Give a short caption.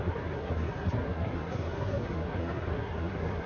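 Steady low rumble and hiss inside a car's cabin.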